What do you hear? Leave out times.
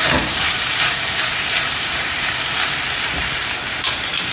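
Chopped onion, leek and carrots sizzling in oil in a pot as they are stirred with a silicone spatula, a steady frying hiss with a few soft knocks as the carrots go in and are turned.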